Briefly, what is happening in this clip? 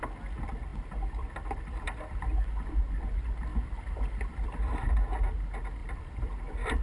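Water rushing along the hull of an S2 9.1 sailboat under way, with a steady low rumble of wind on the microphone. Three short sharp clicks or knocks from the boat stand out.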